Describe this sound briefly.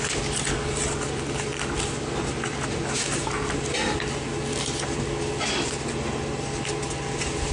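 Paper being handled and pressed down on a table: faint rustling and a few light taps.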